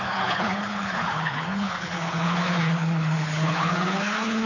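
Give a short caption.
Hyundai i20 R5 rally car's 1.6-litre turbocharged four-cylinder engine, first idling steadily. After a cut, an engine note falls away.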